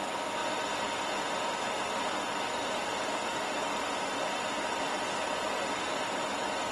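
Steady hiss of water circulating through the ice-water box of a chilled-water cooling rig, with a steady electrical hum under it.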